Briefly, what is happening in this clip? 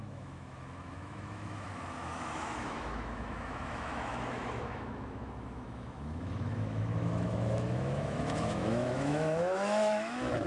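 Performance car engines accelerating away one after another, three main runs in turn. Each run climbs steeply in pitch, dips at a gear change and climbs again before fading.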